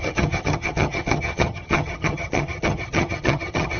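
Peeled raw cassava being grated by hand on a stainless steel box grater: quick, even rasping strokes, about three a second.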